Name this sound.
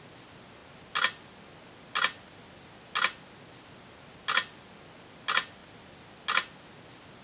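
click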